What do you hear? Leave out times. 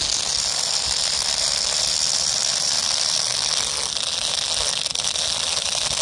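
Small brushed DC motor spinning a plastic drill bit into sand: a high motor whine over a rough grinding noise.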